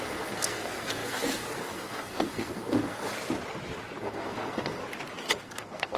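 Wind and rushing water on a moving boat at sea: a steady noisy wash of wind on the microphone and water along the hull. A few sharp light clicks come near the end.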